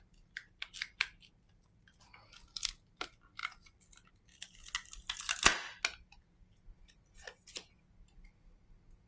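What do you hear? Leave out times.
Small clicks, taps and scrapes of hands and a plastic pry tool working a Samsung Galaxy M20's battery loose from its frame.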